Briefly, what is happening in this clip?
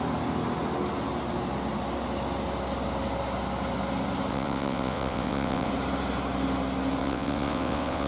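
Mitsubishi Fuso Canter dump truck's diesel engine pulling steadily up a steep incline under a full, tarped load, its low drone shifting a little in pitch.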